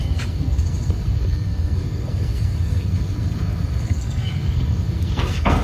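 Outdoor ambience: a steady insect buzz with a few faint bird-like chirps over a low rumble, and a short rustle of dry leaves about five and a half seconds in.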